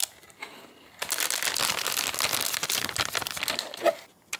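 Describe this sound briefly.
Unboxing noise.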